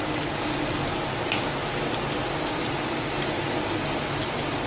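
A metal spoon stirring shredded cabbage through thick pakora batter in a plastic bowl: faint wet squishing, with two sharp clicks, about one and a half seconds in and near the end.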